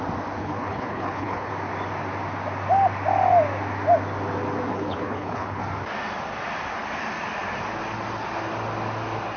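A bird gives three short, arched calls in quick succession, about two and a half to four seconds in, over steady low outdoor background noise.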